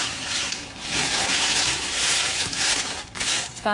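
Strawberry plant leaves rustling and brushing as a hand pushes through them, an uneven rustle that swells and fades.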